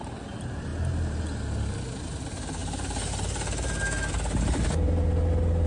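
Minibus approaching and pulling in to the kerb, its engine and tyres growing steadily louder as it comes close. About five seconds in this gives way to the steady low drone of the bus engine heard from inside the cabin.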